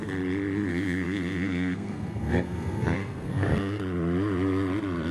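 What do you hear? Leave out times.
Motocross motorcycle engines revving, rising and falling in pitch again and again as the bikes accelerate out of corners and back off.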